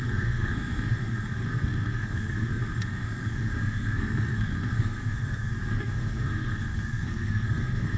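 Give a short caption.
Wind buffeting the microphone of a handlebar-mounted camera, mixed with a road bike's tyres rolling on asphalt, while coasting downhill at speed: a steady rumble throughout.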